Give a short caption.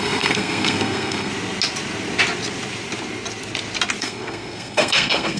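Plastic parts of an HP LaserJet Pro MFP M177fw's gear drive clicking and tapping as they are handled and pressed into place on the printer's metal side plate.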